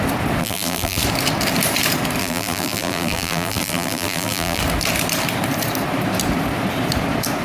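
Irregular clicks and crackles of lipstick tubes and small cardboard lipstick boxes being handled and opened, over a steady low rumble.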